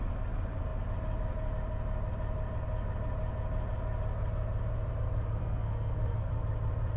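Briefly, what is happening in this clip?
Diesel engine of a 2006 Western Star truck tractor idling steadily, heard from inside the cab.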